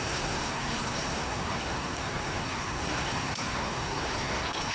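A few sharp, light metallic clicks from a rear derailleur and Allen key as the derailleur is fitted onto the frame's dropout hanger: one about three and a half seconds in, then two close together near the end.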